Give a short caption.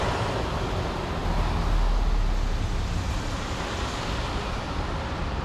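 Buses driving through a bus terminal over steady traffic noise.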